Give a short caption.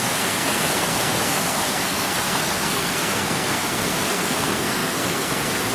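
Tiered waterfall cascading over rock ledges and splashing into a pool below: a loud, steady rush of falling water.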